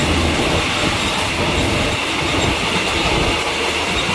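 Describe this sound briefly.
Passenger train running along the track, heard from aboard.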